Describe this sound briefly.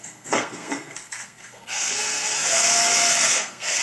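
Power drill driving screws into the oven's back panel.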